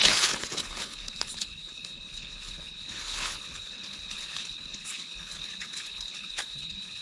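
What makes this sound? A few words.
rustling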